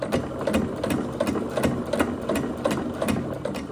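Domestic electric sewing machine running at a steady speed and stitching a folded rolled hem, a rapid, even run of needle strokes.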